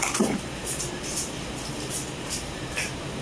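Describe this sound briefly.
Yeast being handled and added to flour in a steel mixing bowl.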